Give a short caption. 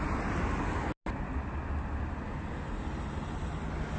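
Road traffic on a city street: a steady wash of tyre and engine noise.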